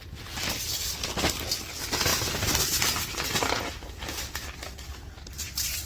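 Plastic packaging crinkling and rustling as it is handled, with uneven crackles throughout.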